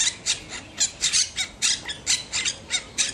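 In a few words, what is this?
parakeet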